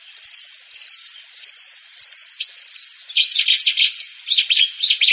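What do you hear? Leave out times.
Common nightingale singing.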